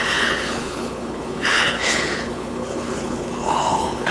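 A man breathing sharply through his nose a few times while drinking from a mug, with a small click near the end.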